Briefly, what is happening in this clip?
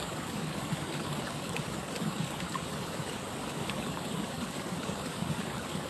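Shallow, partly frozen mountain river running over rocks beneath shelves of ice: a steady rush of flowing water.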